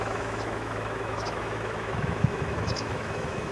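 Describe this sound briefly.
Bell 412 twin-turbine helicopter hovering just above the ground: steady rotor and turbine noise over a low hum.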